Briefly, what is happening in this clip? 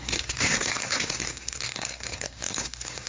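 Small crinkly plastic blind-bag packet being worked open by hand.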